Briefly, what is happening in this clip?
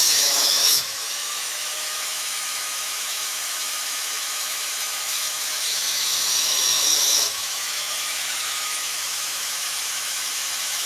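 Electric power cutting tool cutting metal: a few light knocks.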